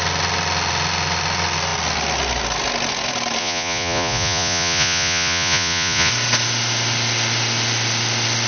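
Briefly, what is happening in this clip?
Ford 1.3 four-cylinder petrol engine running, heard close up in the engine bay: it idles, sags briefly.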